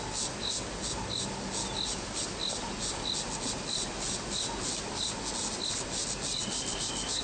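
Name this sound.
insect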